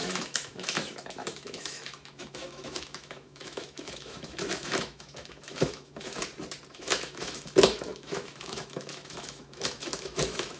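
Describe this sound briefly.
Packing tape being peeled and ripped off a cardboard box by hand, with the box flaps rustling and crinkling: irregular crackly rustles.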